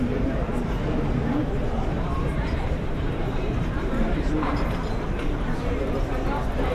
Berlin, Cafe Kotti - ambience on balcony, demonstration passing-by
ambience heard on the balcony of Zentrum Kreuzberg, sound of a demonstration, and a rare moment of only a few cars at this place.
(log of an radio aporee live session)
Berlin, Deutschland